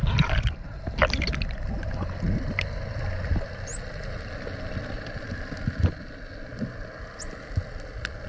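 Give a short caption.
Muffled underwater rushing and bubbling, heard through a camera's waterproof housing as a free diver goes down.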